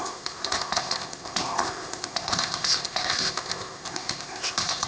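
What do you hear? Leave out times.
Typing on a laptop keyboard: quick, irregular key clicks in short runs with brief pauses between words, fairly faint.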